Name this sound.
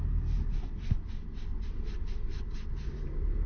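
wet wipe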